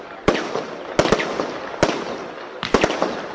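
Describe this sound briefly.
Professional Firebase multi-shot fireworks cake firing.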